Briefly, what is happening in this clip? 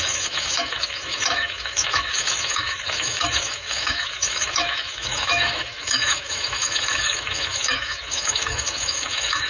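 Steak frying in butter in a stainless steel pan, a steady sizzle.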